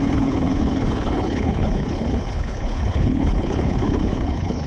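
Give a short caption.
Dirt bike engine running under way.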